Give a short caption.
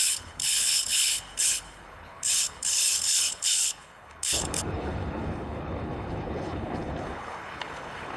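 Ratchet of an old Soviet drum fishing reel clicking in a series of short bursts as a biting carp pulls line off the spinning drum.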